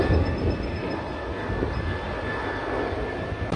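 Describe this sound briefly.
Air force helicopter flying low overhead.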